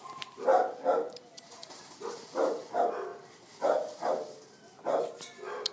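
A young brown and white Welsh corgi mix dog barking, short barks often in pairs about once a second. Near the end there is a quick run of sharp clicks.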